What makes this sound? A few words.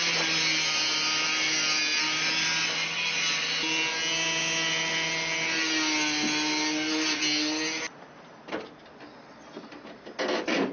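power saw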